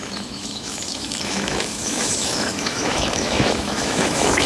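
Pony's hooves on a sand arena as it moves off and comes toward a jump. The hoofbeats are faint at first and grow louder near the end as the pony gets closer.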